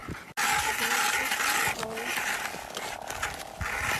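Hand ice auger being turned through thick lake ice, its blades scraping steadily, starting suddenly about half a second in. The cutting is slow and hard going because the ice is thicker here.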